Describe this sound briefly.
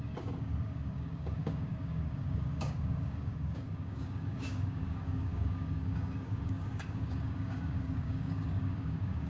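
Steady low rumble of kitchen equipment, with about half a dozen light clinks of stainless steel bowls and utensils scattered through it.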